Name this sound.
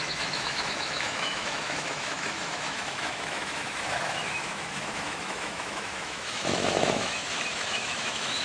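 stream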